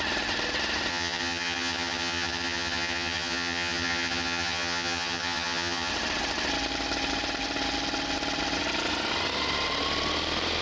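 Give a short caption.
The Bluebird ultralight's 16-horsepower paramotor engine running at low throttle with a rapid, jackhammer-like chugging, settling into a steadier run.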